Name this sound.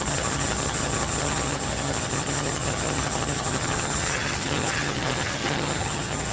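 car engine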